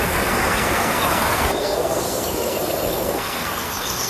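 Steady rushing noise of wind through aspen trees, with faint bird chirps in the second half.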